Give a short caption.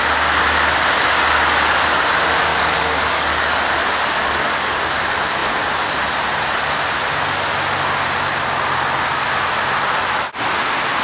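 Steady rush of rain-swollen creek water flowing through a channel.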